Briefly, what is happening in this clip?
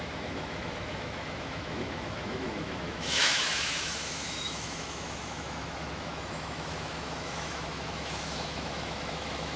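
Hino Blue Ribbon City diesel city bus idling steadily, with sharp compressed-air hisses from its air system now and then.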